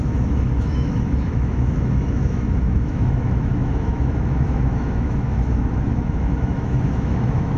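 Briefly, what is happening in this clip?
Steady loud rumble inside the carriage of a Class 377 Electrostar electric multiple unit running at speed: wheels on rail and body noise, with no breaks or sudden events.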